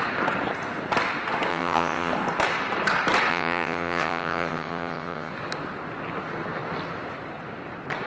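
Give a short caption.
Ice hockey play close to the goal: skate blades scraping the ice, with many sharp clacks of sticks and puck.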